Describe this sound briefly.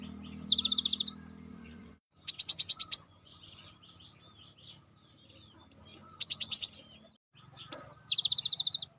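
Cinereous tit (gelatik batu) singing.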